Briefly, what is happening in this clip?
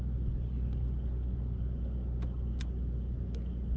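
Boat motor running with a steady low hum.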